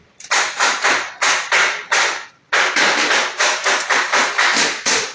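Rapid series of sharp strikes on metal in a sheet-metal workshop, about three to four a second. There are six strikes, then a short pause just before two and a half seconds in, then a faster run of about a dozen.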